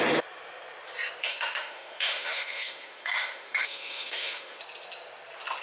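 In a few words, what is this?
glassware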